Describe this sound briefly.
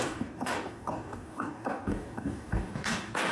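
Plastic bag crinkling and crackling in quick irregular clicks as a cat tugs it in its mouth and lets it drop by its food bowls.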